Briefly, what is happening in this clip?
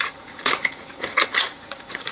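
Cardboard booster box being folded and pressed by hand: irregular clicks, taps and scrapes of card.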